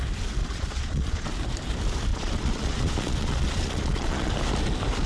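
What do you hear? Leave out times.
Loud wind noise on the microphone over the rolling of a Trek Stache 5 mountain bike's wide 29+ tyres on a dirt trail covered in dry leaves, with many small clicks and rattles from the bike.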